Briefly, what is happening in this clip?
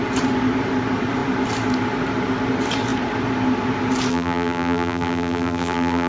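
Crocodile monitor lizard crushing a balut egg in its jaws.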